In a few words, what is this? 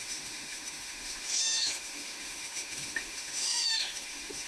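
kitten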